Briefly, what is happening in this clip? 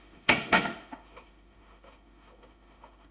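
Adjustable spanner clinking against the brass non-return valve end cap on an air compressor tank as the cap is loosened.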